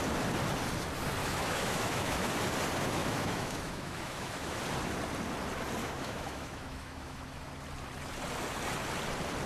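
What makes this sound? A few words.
ocean waves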